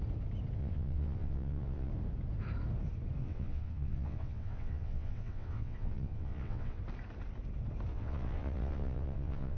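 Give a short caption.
Wind buffeting the microphone of a mountain biker's onboard camera at race speed on a rough downhill, a steady low rumble.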